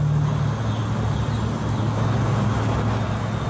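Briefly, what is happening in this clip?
An egg frying in oil in a ceramic frying pan, a steady sizzle over a low hum.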